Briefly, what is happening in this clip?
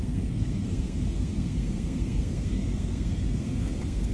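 Steady low rumble of a jet airliner's cabin in flight, engine and airflow noise heard through the fuselage as the plane descends toward landing. A faint high whine comes and goes over it.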